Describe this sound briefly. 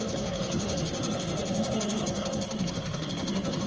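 Wood lathe running steadily while a bowl gouge cuts the bottom of a spinning Goncalo Alves bowl, the motor's hum under the continuous noise of the cut.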